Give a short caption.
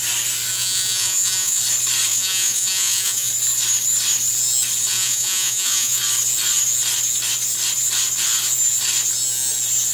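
Finishing Touch Flawless battery-powered facial hair remover running steadily against the face: a small motor's hum with a high steady whine, broken by irregular faint ticks as the head moves over the skin.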